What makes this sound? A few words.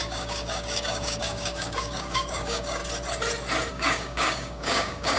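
rasp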